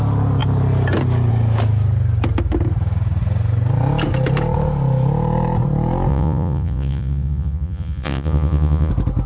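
Polaris Indy XLT 600 triple snowmobile's three-cylinder two-stroke engine running with the hood open. It is revved up and back down twice, with a few clanks; the owner believes it has lost a cylinder to a stuck carburetor float. About eight seconds in comes a sharp knock, then a different engine idling with a steady, even pulse.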